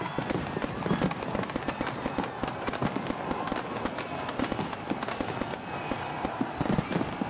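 Fireworks display going off in a dense, continuous crackle of rapid sharp bangs and pops.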